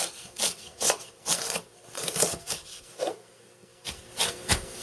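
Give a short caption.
Kitchen knife chopping fresh ginger on a wooden cutting board.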